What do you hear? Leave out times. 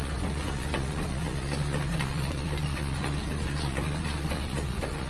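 Steady low mechanical hum of a rotating refrigerated drum ice-cream machine running, with scattered light clicks.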